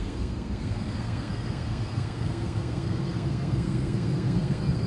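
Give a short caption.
Gas furnace running with a steady low rumble, plus a faint steady high whine.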